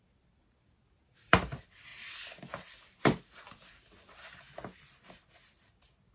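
An iPad in its Magic Keyboard case and a rose-gold Apple device being handled: about one and a half seconds in comes a sharp knock, then rubbing and scraping, a second sharp knock, and a few lighter knocks before it stops about a second before the end.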